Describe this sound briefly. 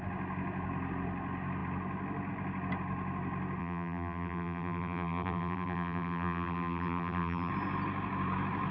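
JCB 3DX backhoe loader's diesel engine running steadily while the backhoe arm digs, with a few sharp knocks.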